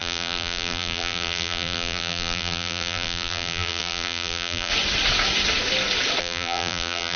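Garlic cloves and curry leaves sizzling in hot oil with mustard seeds, urad dal and cumin, a steady frying hiss.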